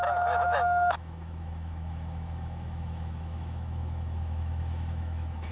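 A radio transmission with a steady whistle tone and garbled voice, which cuts off abruptly about a second in, over a steady low drone that carries on to the end.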